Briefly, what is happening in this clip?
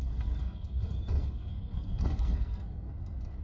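Bus engine and road noise heard from inside the moving bus.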